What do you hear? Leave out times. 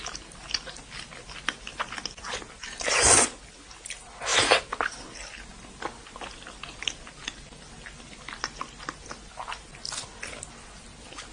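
A person eating close to the microphone, chewing food in a creamy sauce with many small clicking mouth sounds.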